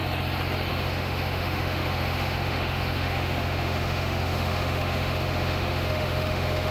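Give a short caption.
John Deere 5105 tractor's three-cylinder diesel engine running steadily.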